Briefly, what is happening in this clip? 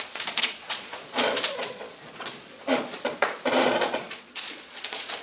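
A child actor yawning aloud several times, drawn-out breathy yawns with a little voice in them, among knocks and shuffles of movement on a stage.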